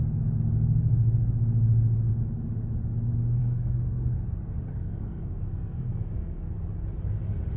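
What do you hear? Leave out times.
Motor vehicle engine running close by in a steady low rumble.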